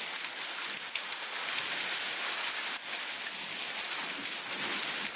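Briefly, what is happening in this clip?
Heavy rain mixed with small hail pelting a lawn and garden beds: a loud, steady hiss of drops and pellets striking.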